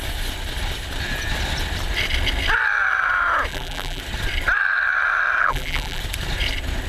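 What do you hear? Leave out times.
Wind rushing over the microphone of a camera riding on a harness-racing sulky at trotting speed, a steady heavy rumble mixed with the rattle of the cart.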